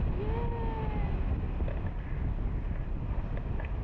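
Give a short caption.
Wind buffeting the camera microphone in paragliding flight, a steady low rush of air.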